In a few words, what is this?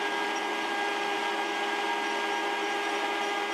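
metal lathe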